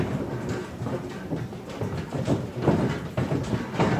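A building rattling and creaking as it sways in an earthquake: irregular knocks and clatter over a low rumble.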